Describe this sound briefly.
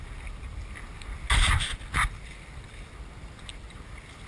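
Wind and water noise aboard a Farrier F-22R trimaran under sail, a steady low rumble with a few faint ticks.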